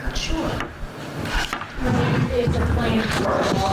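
Indistinct voices talking at a meeting table, with two sharp knocks in the first two seconds.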